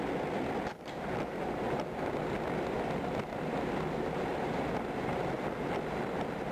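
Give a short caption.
Bosch motorized pallet conveyor running steadily, heard from on the pallet as a dense, even mechanical rattle and hum.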